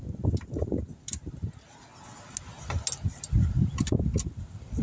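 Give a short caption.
Hand work on a car's AC line fittings: sharp metallic clinks and rattles of tools and fittings over muffled knocks and bumps.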